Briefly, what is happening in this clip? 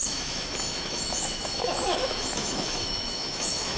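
Outdoor natural ambience: steady high-pitched chirping and a constant high hiss run through it, with a few louder short noises rising out of it now and then.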